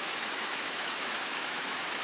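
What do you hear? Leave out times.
Small stream flowing steadily, a continuous rush of running water.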